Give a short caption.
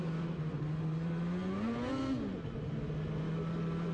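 Snowmobile engine running steadily under the rider.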